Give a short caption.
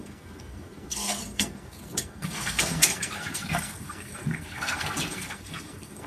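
Kitchen tongs clattering against a stainless steel steamer basket and pot as boiled broccoli is lifted out.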